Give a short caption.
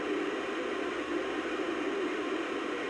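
CB radio static: a steady hiss of band noise with no clear voice coming through.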